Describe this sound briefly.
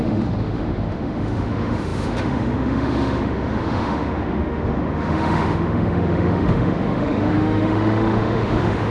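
Turbocharged Subaru EJ20 flat-four of a Forester fitted with a big GT35 turbo and an automatic gearbox, driving under throttle.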